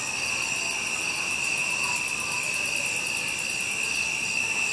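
Night chorus of crickets: a steady high trill, with a fainter, fast, even pulsing call above it.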